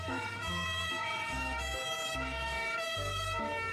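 A German fire engine's siren sounding steadily as a turntable-ladder fire truck drives along, loud and pitched.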